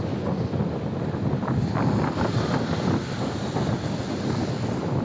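Strong wind buffeting the microphone over rough surf, with waves breaking and splashing against the boulders of a rock breakwater.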